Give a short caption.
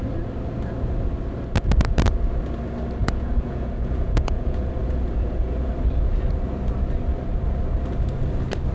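Double-decker bus engine heard from on board while running along the road, its note rising and falling with engine speed, with the rumble of the body and several sharp rattles and knocks.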